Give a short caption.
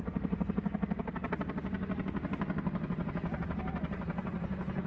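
Boeing CH-47 Chinook tandem-rotor helicopter flying low overhead, its rotor blades beating in a fast, steady pulse.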